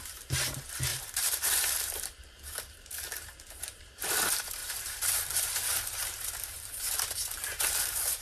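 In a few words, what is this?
plastic wrapping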